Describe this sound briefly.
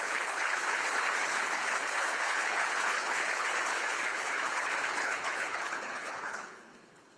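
Audience applauding steadily.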